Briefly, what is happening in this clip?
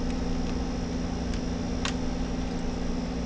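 Steady background hum, with a few faint, scattered clicks and ticks as fingers work the LCD ribbon-cable connector and its adhesive on a laptop motherboard.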